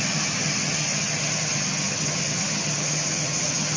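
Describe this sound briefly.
Large waterfall in heavy flow: a steady, even rush of falling water.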